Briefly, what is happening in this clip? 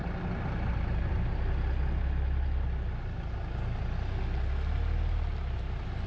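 Diesel engine of a MAN Lion's City GL NG 323 articulated bus running, heard from outside the bus, a deep steady rumble that swells and eases a few times.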